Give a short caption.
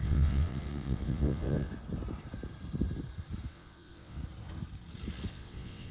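Small soft-top 4x4's engine driving across a grass field, its pitch climbing and dropping again and again through the gears. It fades as the vehicle moves off and grows louder as it comes back.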